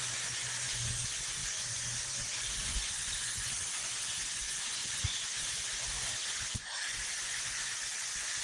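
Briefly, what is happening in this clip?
TIG welding arc on steel square tubing.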